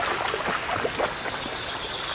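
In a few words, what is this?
brook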